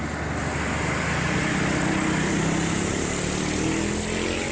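A motor vehicle engine running, its hum growing clearer about halfway through and rising a little in pitch, over a steady hiss of road noise.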